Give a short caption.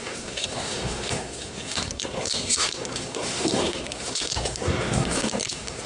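Hands working heat shrink tubing over a handlebar thumb warmer: scattered clicks, rustles and plastic crinkling.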